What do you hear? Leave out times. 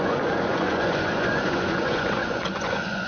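Maxitrak Alice miniature live-steam locomotive and its riding car running along the track, with a steady clatter and rumble of wheels on the rails and an odd knock over the joints.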